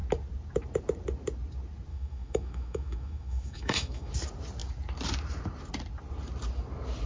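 Small plastic clicks and taps of a glitter shaker jar, about four a second, as fine glitter is sprinkled onto epoxy, then one sharp click about three and a half seconds in and faint rustling of handling.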